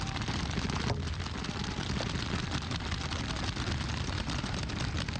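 Many paintball markers firing at once in a dense, continuous crackle of overlapping pops, over a steady low rumble.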